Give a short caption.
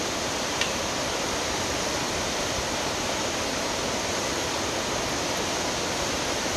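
Steady rushing of Mallalli Falls, a tall multi-tiered waterfall, heard as an even roar of falling water.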